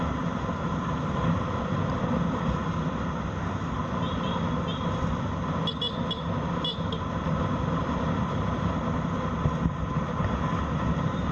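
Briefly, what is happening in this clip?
Motorcycle on the move: engine running under a steady rush of wind and road noise at the microphone.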